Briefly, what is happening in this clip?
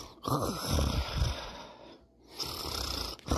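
A person snoring.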